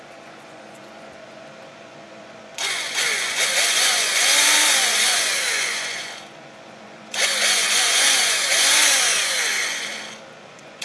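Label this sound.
power drill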